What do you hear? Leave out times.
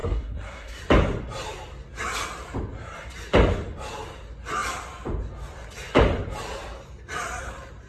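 Repeated kettlebell lifting reps.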